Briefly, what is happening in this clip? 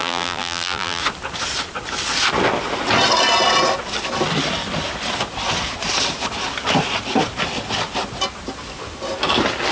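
Scattered clicks, taps and short brushing rubs as a brush is dipped in a bowl of liquid finish and worked onto a wooden board.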